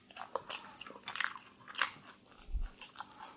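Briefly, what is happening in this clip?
Close-miked eating: crunchy bites and chewing of pizza and grilled chicken.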